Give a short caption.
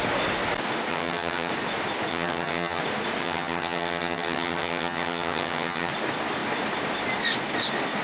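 A lathe running while the cutting tool turns a grooved solid PVC cylinder, a steady machining noise.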